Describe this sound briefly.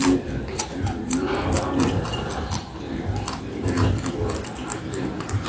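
A child chewing crunchy Red Hots snacks close to the microphone.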